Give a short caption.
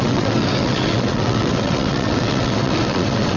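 Electric commuter train running at speed, heard inside its carriage: a steady rumble of wheels on the rails and the running gear.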